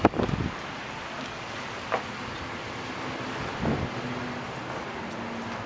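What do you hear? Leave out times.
Wind on the microphone: a steady rushing noise.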